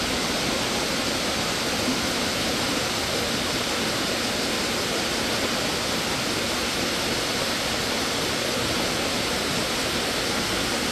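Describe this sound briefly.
Steady rushing of stream water, an even hiss without breaks or changes.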